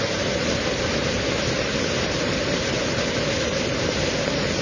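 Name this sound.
waterfall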